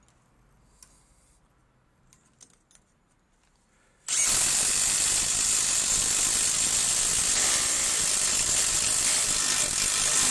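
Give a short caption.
A Makita DTD172 cordless impact driver and a Milwaukee M18 FIW2F12 cordless impact wrench running together, boring 35 mm spade bits through a wooden board.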